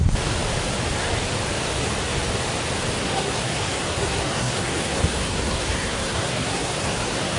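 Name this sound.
waterfall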